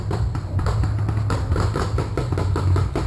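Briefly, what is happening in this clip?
Paintball markers firing across the field.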